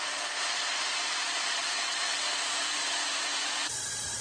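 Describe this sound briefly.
Electric router running steadily at high speed while cutting a walnut tabletop: a constant motor whine over the noise of the cut. The sound changes in character a few times along the way.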